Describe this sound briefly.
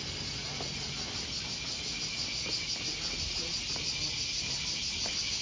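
Cicadas chorusing in summer.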